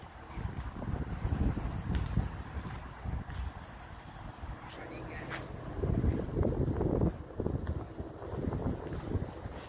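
Wind buffeting the microphone in irregular low gusts, strongest about halfway through.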